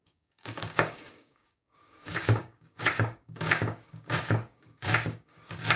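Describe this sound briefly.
Kitchen knife chopping a red onion on a wooden cutting board: about eight cuts, each a knock of the blade through the onion onto the board.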